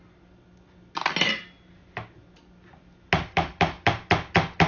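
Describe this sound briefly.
Kitchen utensils clattering.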